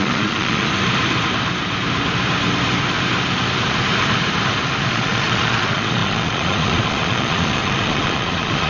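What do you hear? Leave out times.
Diesel fire truck engines idling steadily.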